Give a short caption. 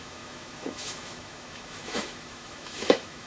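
Staffordshire bull terrier searching by scent among upturned plastic flowerpots.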